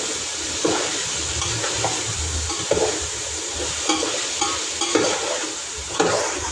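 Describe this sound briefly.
Chicken pieces frying in oil in a metal pot, sizzling steadily, while a metal spoon stirs them and clinks and scrapes against the pot many times.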